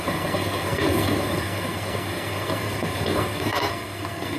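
Batter being stirred in a glass bowl, the metal utensil scraping and clinking lightly against the glass as the flour lumps are broken up, with one sharper clink about three-quarters of the way through.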